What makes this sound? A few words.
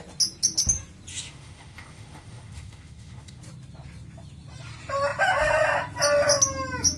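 rooster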